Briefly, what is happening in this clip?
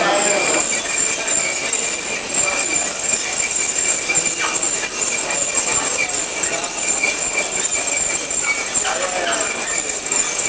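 Machinery running in a busy exhibition hall, a steady mechanical noise with a high whine, under the chatter of a crowd.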